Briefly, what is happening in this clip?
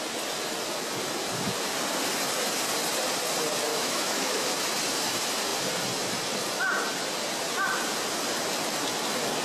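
Steady rushing noise like water or wind.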